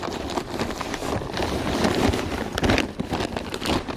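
Dry rustling, crinkling and crunching of material being handled, in irregular bursts that are loudest around the middle and fade near the end.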